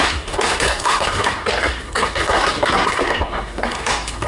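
Clear plastic packaging crinkling and crackling as an action figure is pulled out of its bag and tray, in quick irregular rustles.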